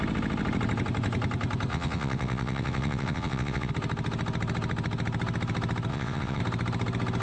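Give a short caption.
Single-cylinder horizontal diesel engine of a Yanmar walking tractor running under load as it drives cage wheels through a flooded rice paddy, its speed rising and dipping now and then.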